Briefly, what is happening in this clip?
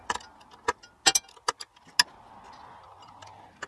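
Spanners clicking and clinking against the nuts and bolts that hold a chrome swivel ball to a Land Rover axle flange as they are done up.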